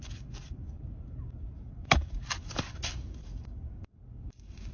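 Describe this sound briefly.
Crunchy eating sounds: a plastic spoon scraping through a crisp flake-topped dessert and bites of it crackling and crunching in short bursts.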